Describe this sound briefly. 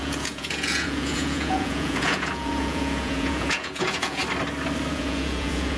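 Volvo EC140 excavator's diesel engine running steadily under hydraulic work.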